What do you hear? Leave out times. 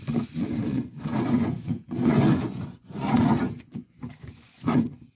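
Metal lower roller bracket of an Opel Vivaro sliding door scraping and knocking against the van's body as it is worked into its seat.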